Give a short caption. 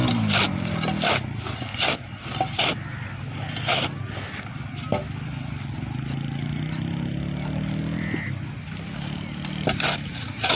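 A flat steel blade scraping and chopping into turf and soil in short strokes.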